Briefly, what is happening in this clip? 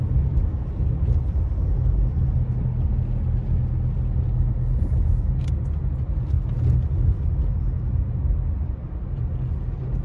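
Car engine and road noise heard from inside the cabin while driving on a wet road.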